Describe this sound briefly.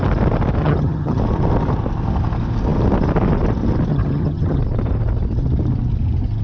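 Gator utility vehicle's engine running steadily as it drives over a rough field, heard from on board, with wind buffeting the microphone.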